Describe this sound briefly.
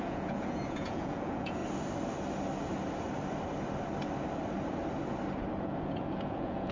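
Steady running noise of a standing HŽ series 1141 electric locomotive while it is coupled to a passenger coach.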